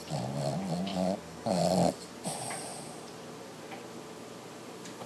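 Six-month-old Lhasa Apso puppy snoring and vocalising in its sleep while dreaming. A pitched, wavering sound lasting about a second comes first, then a shorter, louder one, then a faint third.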